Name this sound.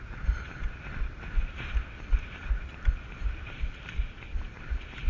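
footsteps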